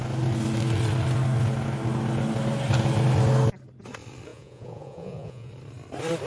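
Small engine of lawn-care equipment running steadily with a low hum, cutting off abruptly about three and a half seconds in. After a quieter stretch, a higher-pitched engine comes in near the end.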